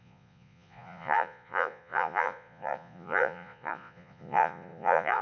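Airedale Terriers barking in play while they roughhouse: about ten sharp barks in quick, uneven succession, starting about a second in.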